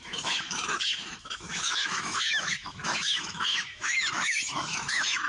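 Several macaques calling at once in many short, high cries that bend up and down, overlapping one another. These are the threat and alarm calls of a troop charging at the people catching them.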